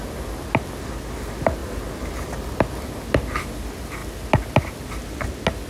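Stylus tip tapping on a tablet's glass screen, about ten sharp ticks at irregular intervals.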